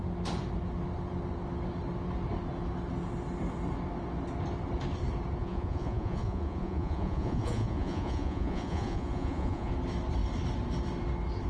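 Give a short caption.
Bantan Line local electric train running along the track, heard from inside the carriage: a steady motor hum over low rumbling wheel and rail noise.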